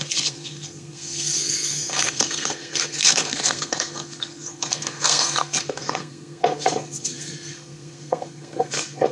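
Crinkling of plastic and cardboard packaging as a small e-liquid box is handled and opened, with irregular crackles and sharp clicks, one of them louder about six seconds in. Near the end come a few short knocks as the small bottle is set down on a table.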